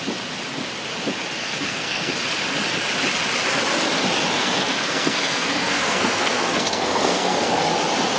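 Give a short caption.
Traffic driving through a flooded street, tyres hissing and splashing through standing water.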